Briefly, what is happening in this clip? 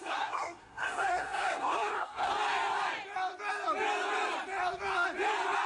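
A group of teenagers shouting together, many voices overlapping without a break, as a team huddle cheer.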